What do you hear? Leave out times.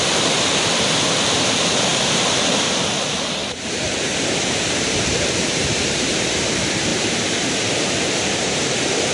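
Rushing water: a waterfall pouring down right over the microphone.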